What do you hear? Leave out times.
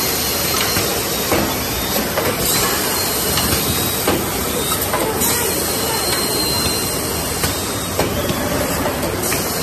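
Automatic cube-wrapping and carton film-wrapping packaging machinery running.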